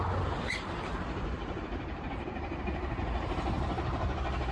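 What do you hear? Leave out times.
Steam locomotive 3801 on the move.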